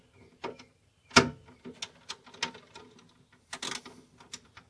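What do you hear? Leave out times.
Sharp metallic clicks and knocks as the bolts holding a vintage tube television chassis are worked loose by hand. Single clicks come first.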